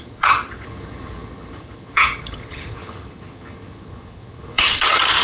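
Small plastic toy case clicking as it is worked open: two sharp clicks, about half a second in and about two seconds in. Near the end a dense rattling clatter as the case's tiny plastic rifle parts spill out onto a table.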